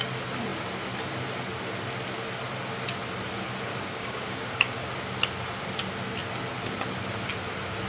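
Sparse small clicks and crackles of eating close to the microphone, a balut duck egg's shell being peeled and food chewed, the sharpest about five seconds in, over a steady low hum.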